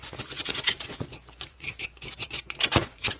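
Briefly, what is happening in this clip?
A putty knife and a flat metal bar scraping caked dirt and crud off a Chevrolet lever-type shock absorber on a metal workbench. The strokes are irregular and scratchy, mixed with clicks as tool, part and clumps of dirt knock on the bench.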